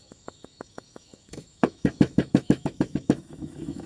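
Cumin seeds being pounded with a pestle in a small ceramic mortar. Light, even taps about six a second give way, a little before halfway, to much louder, quicker strikes, and near the end to a grinding scrape as the seeds are crushed.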